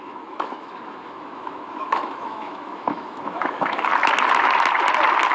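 Tennis ball struck by rackets in a rally on a clay court, three sharp hits about a second and a half apart, then a crowd applauding loudly for the last two seconds, cut off abruptly.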